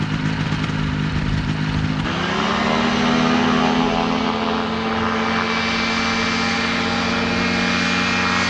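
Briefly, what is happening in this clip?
Engine and propeller of a motorized hang-glider trike running steadily.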